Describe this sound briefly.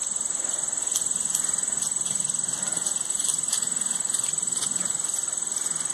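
Steady high-pitched trilling of an insect chorus, holding one pitch throughout.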